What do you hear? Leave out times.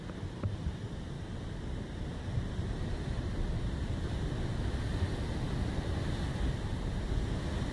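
Big ocean waves crashing against a rocky point, a continuous surf noise that swells and eases as each wave breaks and washes back through the rocks.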